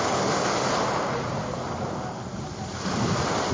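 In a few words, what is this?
waves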